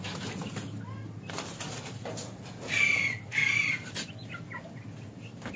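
Pigeon wings flapping in short bursts as the bird is chased to be caught inside a wire-mesh pen, then two short squawks from a chicken about two and a half seconds in.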